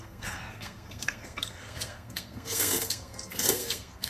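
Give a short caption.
Noodles being slurped from bowls of soup.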